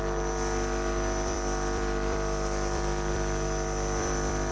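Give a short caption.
Steady electrical hum and buzz with a thin high whine above it, unchanging throughout; no voices.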